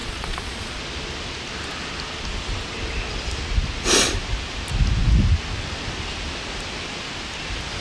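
Wind buffeting the microphone in low gusts over a steady outdoor hiss, with one short, sharp hiss about halfway through.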